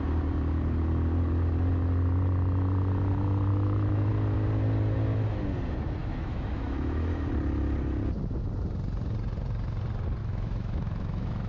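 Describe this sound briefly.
Motorcycle engine running as the bike is ridden.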